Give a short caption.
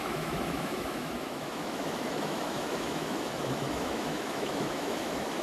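A shallow, rocky river rushing steadily over stones.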